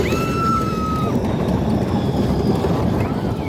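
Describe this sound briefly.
Wind rushing over a phone microphone on a moving amusement ride, with riders screaming and shouting over it in several long, wavering cries.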